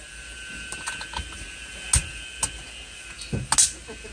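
Plastic wiring connectors on a Hyundai Elantra's steering-column switch and clock-spring harness, clicking and rattling as they are handled and pushed home. Two sharp clicks stand out, one about two seconds in and a louder one near four seconds, with lighter ticks between.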